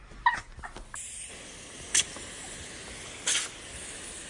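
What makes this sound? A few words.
garden hose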